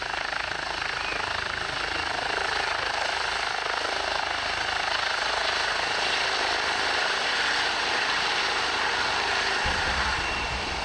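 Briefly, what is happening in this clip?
Eurocopter EC135 helicopter's turbines and rotor running steadily as it lifts off and climbs away, a loud even rush of rotor noise.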